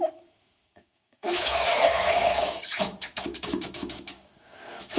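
Air blown through a plastic drinking straw into a puddle of slime, bubbling in separate blows with short pauses between. After the long middle blow comes a quick run of pops as the bubbles burst.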